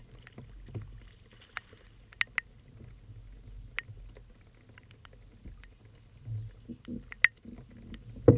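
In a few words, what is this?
kayak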